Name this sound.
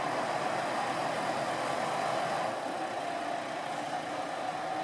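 diesel railcar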